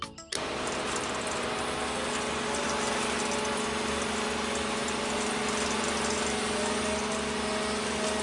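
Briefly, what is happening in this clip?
Small electric gear motor running steadily, driving a toy model oil pumpjack: a continuous whine whose pitch creeps slowly upward over the run.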